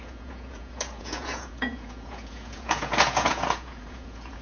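A metal spoon clicking against a ceramic rice bowl during a meal, a sharp tap about a second in and a few lighter clicks after. About three seconds in comes a short burst of crackly rustling from a paper tissue.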